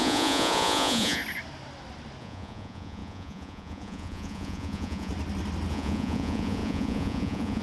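Fox-body Ford Mustang's engine held at high revs through a burnout, its pitch climbing, then cut off sharply about a second in. After that the engine runs at a lower, quieter rumble that grows steadily louder as the car rolls forward toward the line.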